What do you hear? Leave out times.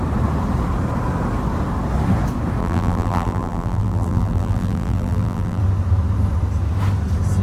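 A car driving at speed on a highway, heard from inside the cabin: steady engine and tyre road noise.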